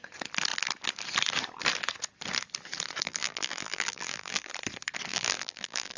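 Snack wrapper crinkling and crackling as it is handled and opened, dipping briefly about two seconds in.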